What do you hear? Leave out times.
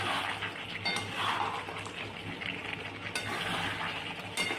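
A spatula stirring and scraping chicken pieces and potatoes frying in thick masala in a kadai, with sizzling throughout and a few sharp knocks of the spatula against the pan. The chicken is being dry-fried in its spices (kosha) before water is added.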